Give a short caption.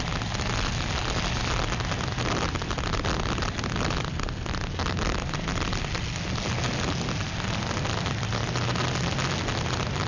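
Demolition derby cars' engines running in the arena, a steady low hum, under heavy wind noise buffeting the microphone.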